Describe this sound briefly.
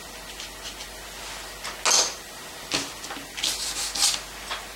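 Light ticking taps of a paintbrush dabbing oil paint onto the painting.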